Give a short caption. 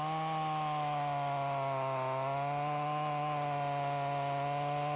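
Ported Stihl 026 two-stroke chainsaw with a 28-inch bar cutting through a big white oak log.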